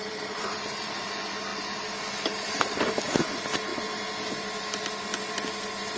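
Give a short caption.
Electric A/C vacuum pump running with a steady hum. It is pulling vacuum on a car's air-conditioning system, slowly drawing UV leak-detection dye in through the low-side port. A few light clicks and knocks.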